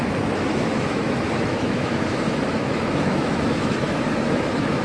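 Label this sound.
river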